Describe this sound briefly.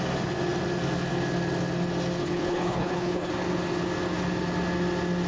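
Claas self-propelled forage harvester chopping maize, with a tractor pulling a trailer alongside: a steady diesel engine drone at an unchanging pitch.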